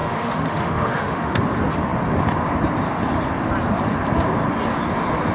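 Outdoor field ambience at a soccer match: a steady hum of city traffic with faint, scattered shouts of players. A sharp knock comes about one and a half seconds in.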